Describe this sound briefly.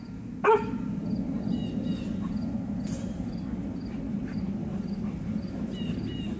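Bullmastiff play barks.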